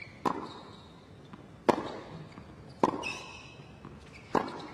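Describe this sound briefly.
A tennis rally on a hard court.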